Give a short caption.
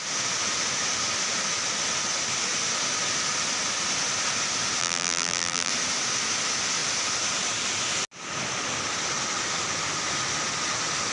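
Small waterfall and stream rushing steadily over rocks.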